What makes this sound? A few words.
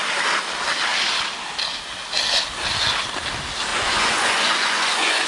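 skis on snow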